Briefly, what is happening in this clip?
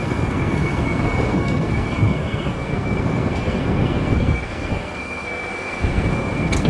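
Ride in an open motor rickshaw: a rough rumble of wind buffeting and road noise, with a thin steady high whine throughout.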